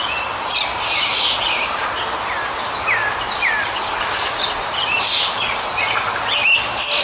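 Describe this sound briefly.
Small birds chirping, with many short, high chirps, some sliding down in pitch, scattered irregularly over a steady outdoor hiss.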